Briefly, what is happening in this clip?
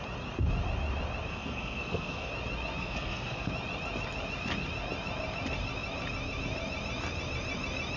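Class 707 electric multiple unit approaching on the track.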